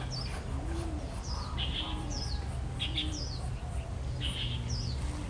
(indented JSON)
{
  "title": "天福村, Hsiao Liouciou Island - Crowing and Birds singing",
  "date": "2014-11-02 08:22:00",
  "description": "Crowing sound, Birds singing\nZoom H6 +Rode NT4",
  "latitude": "22.33",
  "longitude": "120.36",
  "altitude": "37",
  "timezone": "Asia/Taipei"
}